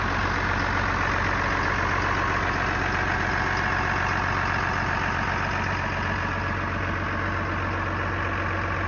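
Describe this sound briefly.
John Deere 6506's 6.8-litre six-cylinder diesel engine idling steadily.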